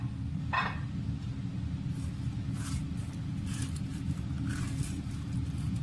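Two sharp knocks about a second apart, then soft wet scraping and squelching as a plastic spatula pushes dry vermicelli bundles and chopped celery down into broth in a pot, over a steady low rumble.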